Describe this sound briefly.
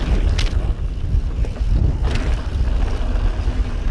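A mountain bike riding fast down dirt singletrack: steady wind rumble on the microphone and tyre noise over the trail, broken by scattered sharp knocks and rattles from the bike.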